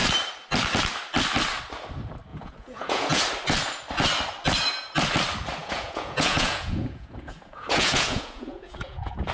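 9mm blowback pistol-calibre carbine firing a string of shots, mostly in quick pairs about half a second apart, with short pauses between target arrays. Each shot leaves a short echo.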